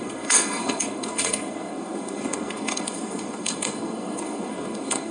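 Scattered sharp clicks of computer input during a copy and paste, the loudest about half a second in and a few fainter ones later, over faint steady hiss.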